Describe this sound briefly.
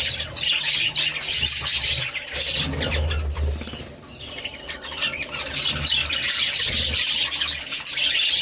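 A flock of budgerigars chattering.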